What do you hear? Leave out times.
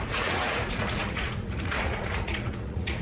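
Plastic wrapping of a store-bought pizza crust crinkling and rustling in short bursts as it is cut open and handled.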